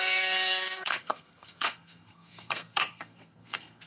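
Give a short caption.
Hitachi combination woodworking machine running with pine boards fed through its thickness planer: a steady motor hum under the loud hiss of the cutterhead shaving wood, which falls back to the bare hum in several short gaps between boards.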